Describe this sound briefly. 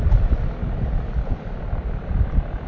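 Wind buffeting the microphone in irregular gusts over a steady low rumble, with no horn or voices.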